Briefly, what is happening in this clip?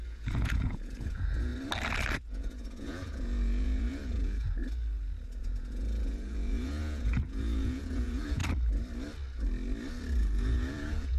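KTM enduro dirt bike engine revving up and down repeatedly as it rides a rough, rocky trail, with sharp knocks and clatter from the bike over stones and a heavy wind rumble on the microphone.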